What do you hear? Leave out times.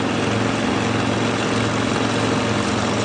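Motorcycle engines droning steadily at highway cruising speed, mixed with road and wind noise.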